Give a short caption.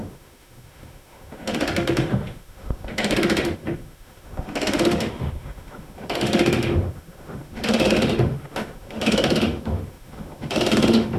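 Greenlee Slug-Buster knockout punch being cranked through a steel electrical panel wall with a wrench on its drive bolt.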